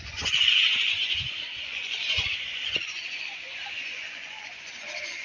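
A steady, high-pitched din from a tree colony of nesting painted storks and their chicks, loudest about half a second in, with a few faint low knocks.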